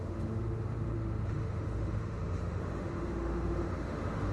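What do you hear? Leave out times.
Room tone: a steady low hum, with a few faint short tones now and then.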